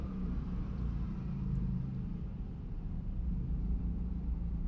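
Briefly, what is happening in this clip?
Low steady rumble of an engine running, its pitch shifting slightly up and down.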